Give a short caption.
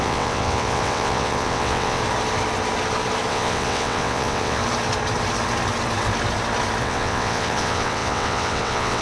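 Dacia Duster's engine running steadily as the car crawls along a muddy, rutted dirt lane, with a low even drone and road noise.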